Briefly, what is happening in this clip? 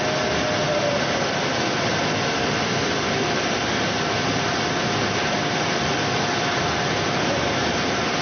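Steady machinery noise of a box-palletizing line.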